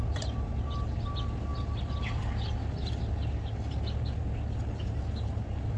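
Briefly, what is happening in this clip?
Birds chirping again and again over a steady low machine hum.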